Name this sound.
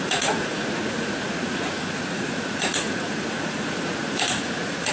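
computer clicks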